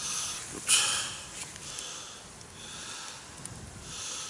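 A person breathing audibly through the nose: short sniffing breaths in and out, repeating about once a second.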